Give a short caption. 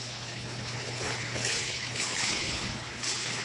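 Hockey play: repeated sharp clacks and knocks of sticks and puck, some off the boards, over a steady electrical hum.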